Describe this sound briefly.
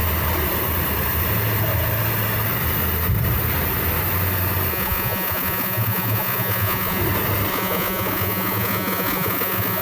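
Gas torch burning with a steady rushing hiss.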